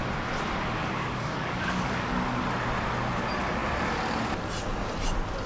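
Steady street traffic noise with a low engine hum, and a few light clicks near the end.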